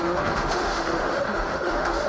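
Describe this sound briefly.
Mitsubishi Lancer Evolution VII Group A rally car's turbocharged four-cylinder engine driven hard on a gravel stage, heard from inside the cabin, its pitch rising and falling with the throttle and gear changes. Gravel and small stones tick and rattle against the car throughout.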